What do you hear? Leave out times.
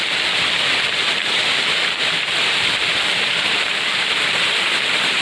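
Steady rushing of a large waterfall pouring down a rock face onto boulders, in full flow after heavy rain.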